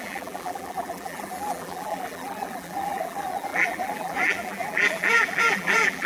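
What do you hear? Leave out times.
A large flock of ducks and swans on the river calling together, a steady mass of overlapping calls.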